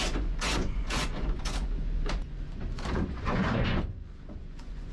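A hand tool working at the fixings of a moulded lifeboat seat: four regular scraping strokes about half a second apart, then the seat scraping and knocking as it is pulled free, loudest a little before the end.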